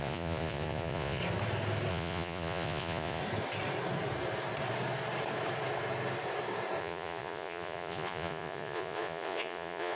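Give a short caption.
A steady low mechanical hum over a noisy background din, with scattered sharp clinks of metal serving spoons against a stainless steel tray of fried chicken.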